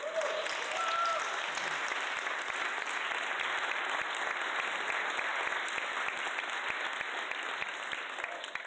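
A church congregation applauding. The clapping swells up just after it begins, holds steady, and fades out near the end, with a voice briefly calling out about half a second in.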